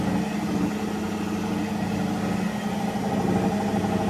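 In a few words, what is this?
washing machine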